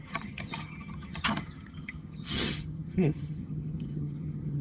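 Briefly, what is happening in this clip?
Packaging and small items being handled.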